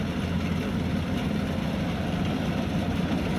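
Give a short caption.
Kubota combine harvester's diesel engine running steadily.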